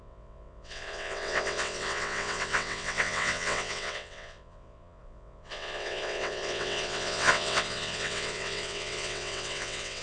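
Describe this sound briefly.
Bowl gouge taking roughing passes across an out-of-round maple burl spinning on a wood lathe: an interrupted cut, the gouge striking the burl's high spots with a rapid clatter of ticks.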